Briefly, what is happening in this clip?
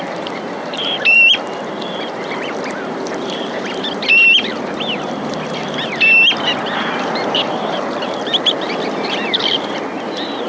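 Common ringed plover calling.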